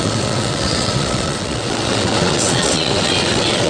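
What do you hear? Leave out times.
KRL Commuter Line electric train heard from inside the passenger car: a steady rumble of wheels and running gear on the track, with a thin, steady high whine for most of the time.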